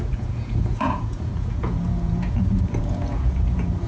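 A few sharp clicks, the loudest about a second in with a brief ring, as a small piece of tableware is set down on the wooden table during eating, over a low steady hum.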